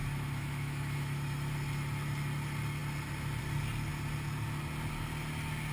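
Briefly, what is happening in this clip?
ATV (quad bike) engine running steadily at a constant pace along a dirt track, heard from a camera mounted on the quad's front.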